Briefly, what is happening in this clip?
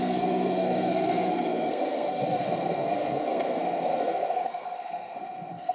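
An engine drones steadily.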